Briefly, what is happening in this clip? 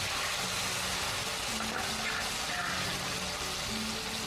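Ground spice paste sizzling in hot oil in a wok as it fries, loudest just after it goes in and slowly settling.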